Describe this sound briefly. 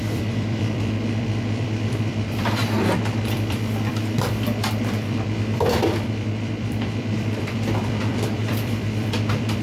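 Knocks and clatters of household cleaning over a steady low hum.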